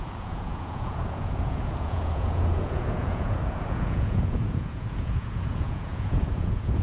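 Wind rushing and buffeting over the microphone of a camera on a moving car, with low road and tyre rumble underneath. The rush swells for a couple of seconds around two and a half seconds in, then settles.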